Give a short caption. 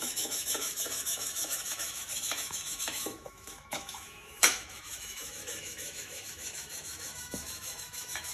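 Wet whetstone rubbed back and forth along the steel blade of a Chinese cleaver in quick, steady, rhythmic strokes, sharpening the edge.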